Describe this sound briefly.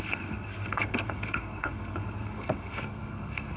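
Disposable aluminium foil pan crinkling and clicking at irregular moments as hands turn over raw chicken drumsticks inside it.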